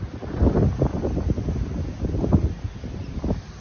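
Gusty wind buffeting the microphone, rising and falling irregularly.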